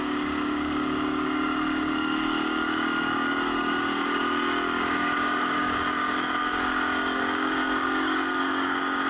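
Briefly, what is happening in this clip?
Romet Ogar Caffe 125's 125 cc single-cylinder engine running under way.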